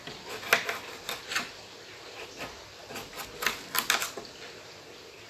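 Kitchen knife slicing a cucumber into thin rounds, its blade faintly tapping the cutting board in scattered, irregular clicks.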